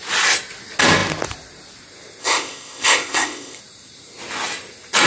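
A rotti being handled and flipped by hand on an iron tawa: a sharp knock about a second in, then several soft pats and brushes, and another sharp knock near the end.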